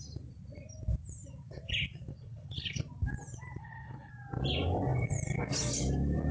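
Short, high bird chirps scattered through, and a rooster crowing faintly in the distance around the middle, its long call falling in pitch. From a little past halfway a low, steady rumble comes in under the chirps.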